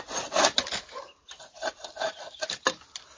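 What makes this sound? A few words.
handsaw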